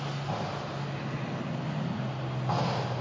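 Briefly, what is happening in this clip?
Mack garbage truck's diesel engine running.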